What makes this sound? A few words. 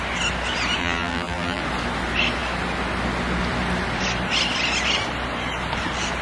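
bird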